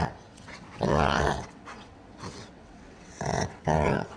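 A dog rolling on its back giving a series of playful growling grumbles: a short one at the start, a longer drawn-out one about a second in, and two more close together near the end.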